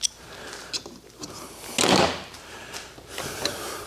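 Hand-handling noise of a plastic tape measure case and a screwdriver: a few small clicks and knocks, with one louder, brief clatter about halfway through.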